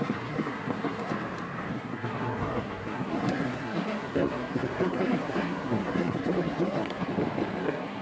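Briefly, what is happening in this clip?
Interior sound of an Audi A6 1.9 TDI being driven: the four-cylinder turbodiesel engine running under the steady rush of tyres and road.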